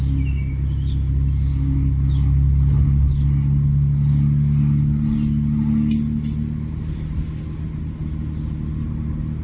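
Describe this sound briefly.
Exhaust of a Honda Accord 3.5-litre V6 with its muffler deleted, running while driving.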